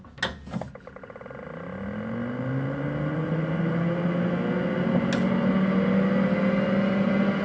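IBM PC AT power switch thrown with a clunk, then the power supply fan and the Seagate ST-4038 MFM hard drive spinning up: a rising whine that levels off into a steady hum and whir about three and a half seconds in. A single sharp click comes a little past the middle.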